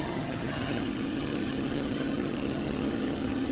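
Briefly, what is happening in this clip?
Gas Gas 350 dirt bike's single-cylinder four-stroke engine running under way, heard from on board the bike, its pitch rising and falling with the throttle.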